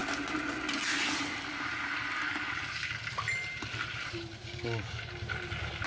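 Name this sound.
pouring water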